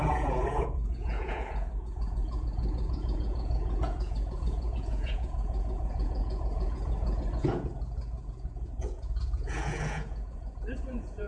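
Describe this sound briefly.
A tow truck's engine runs steadily with a low hum.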